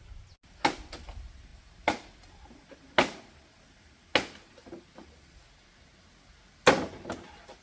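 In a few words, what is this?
bamboo poles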